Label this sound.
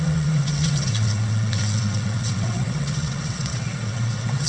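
engine and chickens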